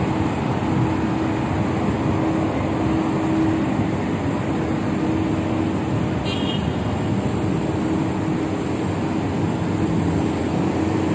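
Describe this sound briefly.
Road traffic on a busy city street: buses and cars running past, with a steady engine hum.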